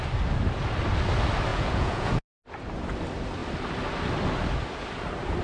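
A steady rushing ambience like surf or wind, heaviest in the low end. It cuts to total silence for about a quarter of a second about two seconds in, then carries on slightly quieter.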